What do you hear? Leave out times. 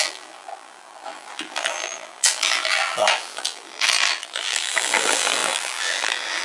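Intermittent clinks, knocks and rattles of loose screws, washers and hand tools against a wooden table frame and its metal corner brackets, in short scattered bursts, as the frame is unbolted.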